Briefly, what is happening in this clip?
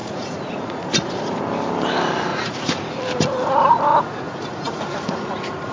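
Chickens clucking in short bursts, with scattered sharp knocks of a digging tool striking soil and clods in a trench.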